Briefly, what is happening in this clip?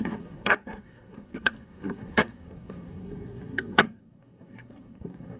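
Plastic wheel-well liner being flexed and handled, with a string of sharp clicks and snaps as the ABS wheel-sensor wire's clips are pushed into the holes in the liner.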